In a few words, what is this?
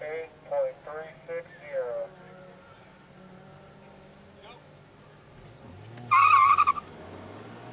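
race car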